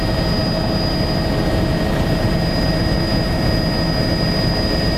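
Helicopter in flight, heard from inside the cabin: a loud, steady drone of engine and rotor with a constant high whine over it.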